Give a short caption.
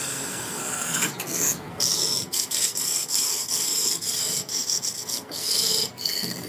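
Turning tool cutting into wood spinning on a lathe: a dry scraping hiss that runs in stretches, broken off suddenly by several short gaps.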